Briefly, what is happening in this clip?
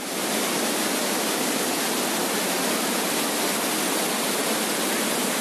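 Kempty Falls waterfall rushing loudly and steadily over rock.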